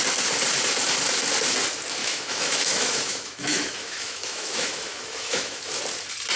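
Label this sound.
plastic bag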